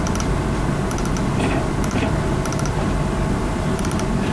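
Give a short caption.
Scattered clicking of a computer mouse and keyboard, some clicks in quick pairs, over a steady background hum.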